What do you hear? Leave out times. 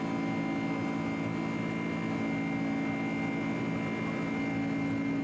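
Boeing 747-400's GE CF6-80C2 turbofan engines heard from inside the passenger cabin during the climb after takeoff: a loud, steady jet drone with several humming tones over a rushing roar.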